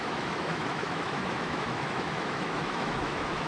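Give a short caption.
Shallow rocky mountain stream running over stones and small cascades: a steady rush of water.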